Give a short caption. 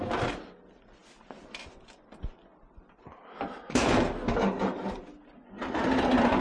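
Scrap metal being handled and loaded: a series of knocks, thuds and clatter, with two louder stretches of banging late on.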